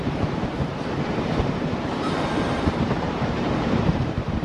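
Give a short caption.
Wind buffeting the microphone of a camera held out of a moving van's window, with the van's tyres rolling over a dirt road, a steady rough rush.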